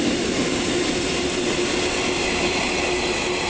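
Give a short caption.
A freight train passing through a station, hauled by an EH200 electric locomotive and made up of tank wagons.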